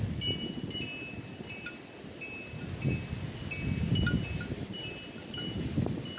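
Scattered short, high chiming notes at several pitches, over irregular low rumbling gusts of wind on the microphone.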